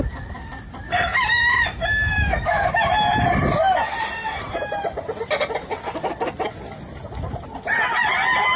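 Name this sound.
rooster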